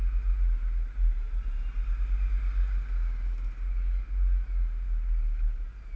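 Wind buffeting the microphone of a helmet-mounted action camera on a moving motorcycle, a heavy fluctuating rumble over steady engine and road noise. It eases a little about five and a half seconds in.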